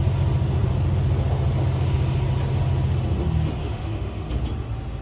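Underfloor diesel engine of a KiHa 120 railcar pulling away under power, heard inside the passenger cabin as a deep steady drone. A little past three seconds in it eases off and drops to a quieter running rumble.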